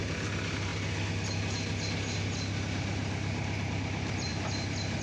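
Heavy diesel engine idling steadily with an even low throb, from the backhoe loader and tractor on site. Runs of quick, high-pitched chirping pulses, about five a second, come and go over it, in the first half and again near the end.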